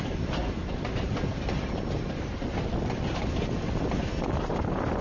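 Freight train of railway tank wagons rolling past, steel wheels clacking over rail joints over a steady rumble, swelling louder about four and a half seconds in.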